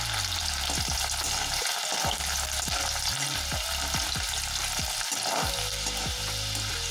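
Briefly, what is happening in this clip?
Soaked chana dal deep-frying in hot oil in a kadai: a dense crackling sizzle.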